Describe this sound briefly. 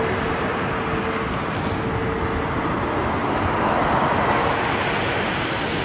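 Jet airliner taxiing: the Rolls-Royce Trent 1000 engines of an ANA Boeing 787-9 give a steady rushing noise.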